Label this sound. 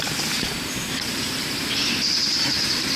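birds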